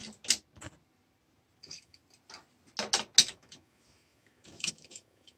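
Die-cast toy cars clicking and clattering against a plastic race track as they are set into the starting-gate lanes, in several short runs of clicks.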